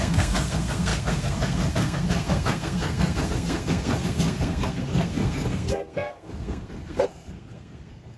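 Double-headed steam locomotives hauling a goods train past at close range, running loudly with a heavy low rumble. About six seconds in it drops sharply quieter as the wagons roll by, with a couple of short squeaks, and then fades.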